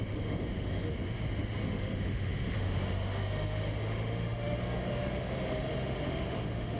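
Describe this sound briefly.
Motorcycle engine running steadily while riding, under a constant rush of wind and road noise.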